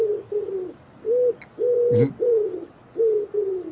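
Pigeon cooing imitated by blowing into cupped hands: seven short hooting notes in quick succession, some held level and some sliding down at the end.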